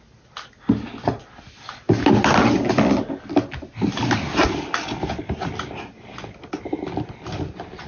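Clicks and rattles of a plastic toy kitchen set being handled while its screwed battery cover is opened, with a louder stretch of scuffling about one and a half seconds in.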